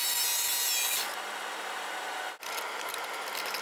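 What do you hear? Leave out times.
Mini lathe boring out an aluminum part with a boring bar.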